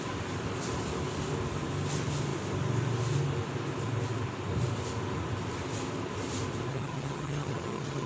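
A steady low rumble with a hiss over it and a thin steady hum, swelling a little in the middle.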